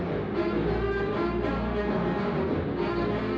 Im Konzert Saal der Zeche Carl. Der Klang des Basssaxophon Quartetts Deep Schrott bei einem Auftritt mit Applaus.
Inseide the concert hall of the venue Zeche Carl. The sound of the bass saxophone quartet Deep Schrott and applause.
Projekt - Stadtklang//: Hörorte - topographic field recordings and social ambiences